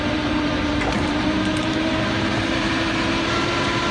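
Steady hum of aircraft systems running on ground power, holding one steady tone, with a light click about a second in.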